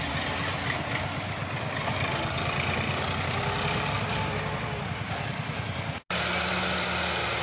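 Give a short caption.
Diesel tractor engines running.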